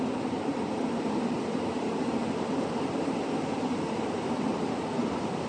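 Steady whirring noise of running machinery, even and unbroken, with no distinct knocks or clicks.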